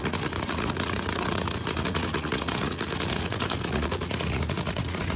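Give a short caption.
Drag-racing funny car engines idling loudly and steadily, the exhaust a rapid rattle of pops.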